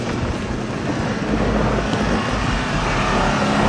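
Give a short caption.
Subaru XV's four-cylinder boxer engine and tyres as the car slides sideways on snow.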